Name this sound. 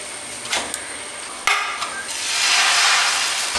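sizzling batter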